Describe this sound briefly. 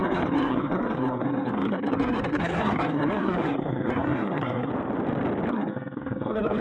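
Motorbike engine idling steadily.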